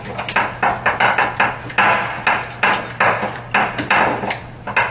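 A run of light metallic clinks with a little ring, about two to three a second, from metal parts and tools knocking together while a differential is worked into place under a car.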